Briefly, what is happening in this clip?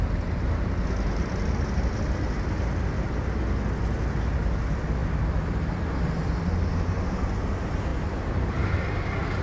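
Steady road traffic, with cars and a bus driving past.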